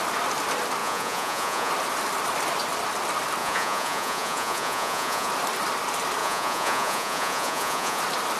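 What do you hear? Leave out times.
Steady rain falling, an even hiss of dense drops with a few sharper drop ticks here and there.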